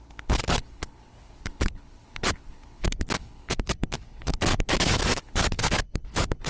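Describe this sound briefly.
Microphone distortion and interference: a steady mains hum under crackling bursts of static.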